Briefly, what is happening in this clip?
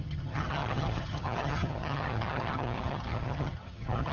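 Wind buffeting a camera microphone while skiing fast downhill, with the hiss of skis scraping over firm snow rising and falling in surges through the turns.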